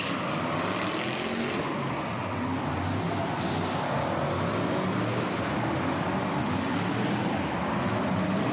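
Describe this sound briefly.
Two drift cars in tandem, their engines revving hard and dropping again and again as they slide through the corners, with tyres screeching through the slides.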